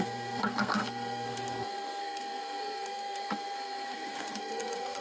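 A few sharp clanks and knocks as a road wheel is lifted onto the hub studs and fitted, over a steady high-pitched hum.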